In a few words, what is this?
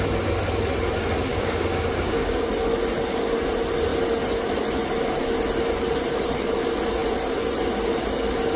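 airbrush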